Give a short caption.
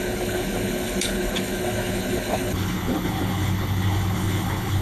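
A spoon scraping chopped greens off a plate into a clay pot.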